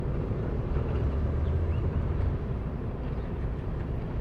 Binnan Rd., 台南市南區喜北里 - Traffic and birds sound
Traffic and birds sound
Zoom H2n MS+ XY